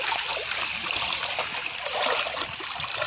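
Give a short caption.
Small river waves lapping and splashing against a rocky bank, uneven and continuous, with irregular low rumbles of wind on the microphone.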